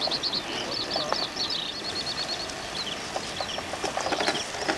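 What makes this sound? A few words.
bird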